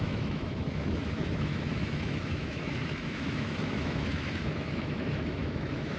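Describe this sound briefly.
Steady road noise from a Honda Civic driving on a wet, slushy snow road.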